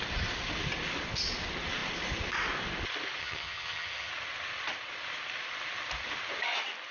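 Wooden spatula stirring chopped amaranth leaves in a steel pot on the stove, with the leaves rustling and a few light taps of the spatula on the pot. The stirring stops about three seconds in, leaving a faint steady hiss and an occasional tap.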